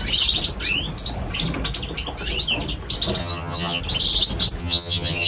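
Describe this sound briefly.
A mixed flock of small aviary birds, canaries and budgerigars, chirping and twittering together in a dense, continuous chatter of high chirps.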